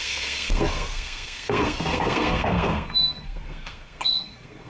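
Cod sizzling on the hot grilling plate as the GoWISE USA air fryer basket is slid into the fryer and shut with a few knocks and scrapes. Then the fryer's touch panel beeps twice, about a second apart, as its buttons are pressed.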